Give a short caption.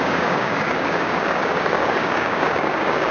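Honda Rebel 250's air-cooled parallel-twin engine running steadily at cruising speed, under heavy wind rush over the microphone.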